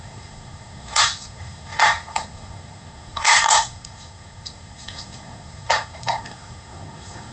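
Sharp clicks and knocks of a Celma electric drill's plastic housing being handled and turned over, about seven of them, several in quick pairs.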